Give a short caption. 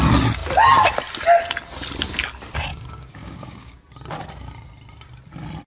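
A loud roar.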